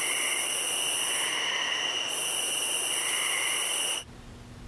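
A steady chorus of crickets and other night insects, several high trilling tones layered together. It cuts off suddenly about four seconds in, leaving only a faint low room hum.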